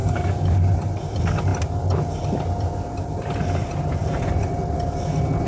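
Low, steady rumble of a van's engine and tyres heard from inside the cabin while driving slowly, with a faint steady whine and a few faint ticks.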